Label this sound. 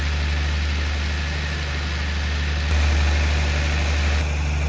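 diesel train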